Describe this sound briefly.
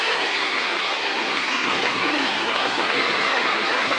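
Ride-on miniature live-steam tank locomotive running along the track, heard from the car it pulls: a steady rush of running noise that holds evenly throughout.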